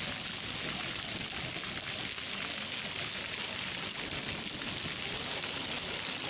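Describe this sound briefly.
Ground-level fountain jets spraying up from grates and splashing steadily onto wet paving stones.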